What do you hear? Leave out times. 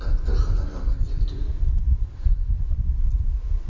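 A loud, steady low rumble.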